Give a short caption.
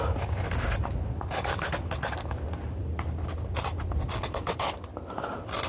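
A straight carving knife slicing shavings from the inside of a green, undried wooden cup.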